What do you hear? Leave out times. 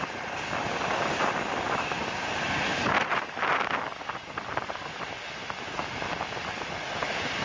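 Freight train of Facs ballast hopper wagons rolling past: a steady rumble of steel wheels on the rails, broken by rapid clacks as the wheels cross the rail joints.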